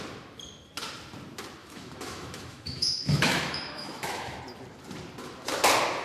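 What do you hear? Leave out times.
Squash ball striking the walls and floor and being hit by rackets, a string of sharp thuds and smacks echoing in the enclosed court. A few brief high squeaks of shoes on the wooden floor come through.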